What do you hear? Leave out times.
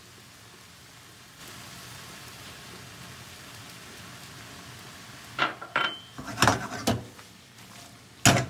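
Pasta water poured into a hot non-stick frying pan of spaghetti, sizzling softly and steadily.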